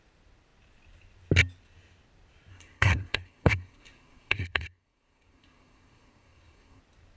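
Sharp knocks and clicks of caving gear being handled: one loud knock about one and a half seconds in, then two quick clusters of three over the next few seconds.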